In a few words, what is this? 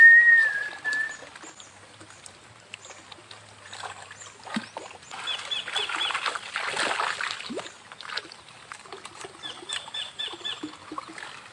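birds and splashing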